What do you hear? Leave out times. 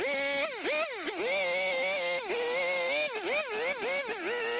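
Stihl 250 two-stroke chainsaw with a dime-tip carving bar cutting into a cedar blank, revving up and down over and over.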